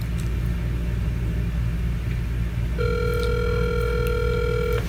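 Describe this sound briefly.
Phone ringback tone of an outgoing call, the line ringing while waiting for the other end to answer.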